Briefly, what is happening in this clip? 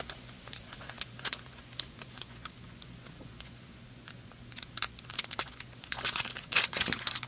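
Foil blind-bag packet crinkling and crackling as it is cut open and pulled apart by hand.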